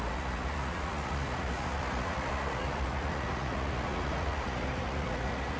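Hong Kong double-decker tram running along its tracks, heard from the upper deck: a steady rumble of wheels and motor with a faint steady whine, over the noise of street traffic.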